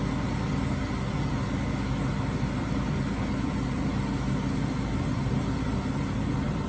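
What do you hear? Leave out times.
Diesel engine of a crane-equipped boom truck running steadily at a constant speed.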